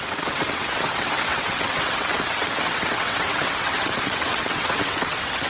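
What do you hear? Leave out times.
Steady rain falling, with many separate drops ticking sharply close by over the even hiss of the downpour.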